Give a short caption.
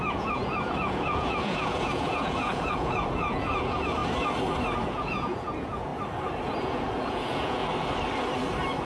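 A flock of geese honking in rapid, overlapping calls over a wash of water-like noise.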